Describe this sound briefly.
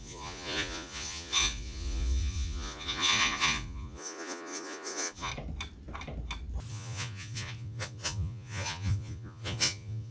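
Hands at work on a scooter's metal and plastic parts: clicks, taps and rattles from the brake cable, spring, screwdriver and plastic cover being fitted.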